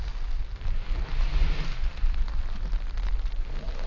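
Wind rumbling on the microphone over a steady hiss, with the 2009 Kia Sportage's engine faintly heard as it drives off along a wet dirt trail.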